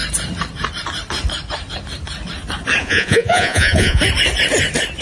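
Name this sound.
laughter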